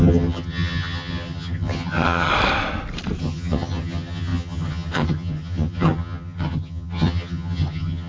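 Landing net and freshly caught redfish being handled on a plastic fishing kayak's deck: scattered knocks and clicks, the sharpest about six seconds in, over wind and water noise on the microphone. A brief pitched sound about two and a half seconds in.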